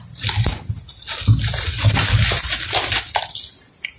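Small screwdriver unscrewing a tiny screw from a Nikon D7000 camera body: one sharp click under a second in, then about two seconds of faint scratchy clicks and rustles as the screw is turned out.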